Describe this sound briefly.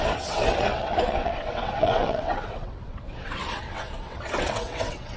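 Long-handled concrete groover scraping through wet concrete, pushed and pulled along a control joint in repeated rough strokes of uneven length.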